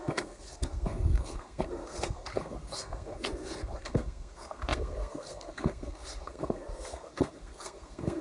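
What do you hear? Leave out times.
Footsteps and trekking-pole strikes in snow on a steep climb.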